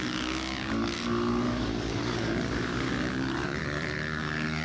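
Dirt bike engines running on a motocross track, revving up and down as the bikes ride, so the engine note keeps shifting in pitch.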